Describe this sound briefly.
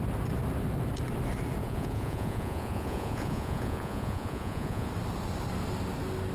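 City street traffic: cars, vans and motorbikes passing close by in a steady rumble of engines and tyres.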